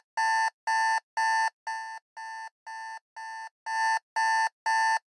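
Smartphone alarm beeping: twelve short, evenly spaced beeps, about two a second. The middle four are quieter, and then the beeping stops.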